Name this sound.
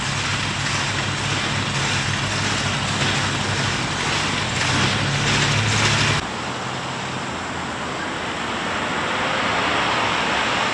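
tractor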